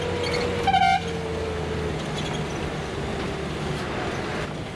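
Bus engine running steadily under the noise of the ride, with a short, loud vehicle horn blast about a second in; the engine's note sinks slightly after the horn.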